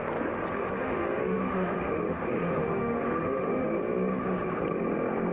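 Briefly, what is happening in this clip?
Motorcycle engine running, its pitch rising and falling over and over as it revs up and eases off.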